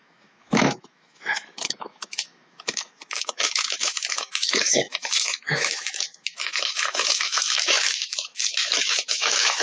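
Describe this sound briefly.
Scissors snipping open a thin Pokémon card booster wrapper.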